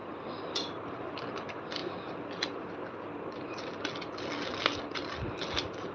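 Fingers handling a small plastic packet of sequin letters, the packet crinkling and the sequins clicking in scattered faint ticks and rustles.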